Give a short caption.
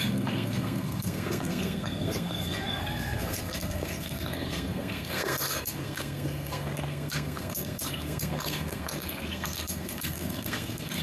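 A person eating rice and vegetable curries with the fingers from a metal plate: close chewing and mouth sounds, with many small sharp clicks and taps throughout.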